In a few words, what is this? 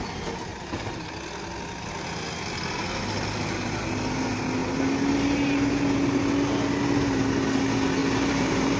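backhoe loader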